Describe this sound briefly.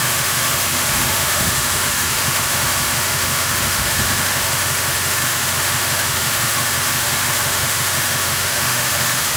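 1998 Toyota Hilux 2.7-litre four-cylinder EFI petrol engine idling steadily.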